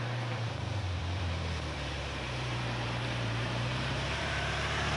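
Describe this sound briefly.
Lada Niva 4x4's engine revving up and down under load as it drives through deep, water-filled mud ruts, its pitch climbing and falling again and again.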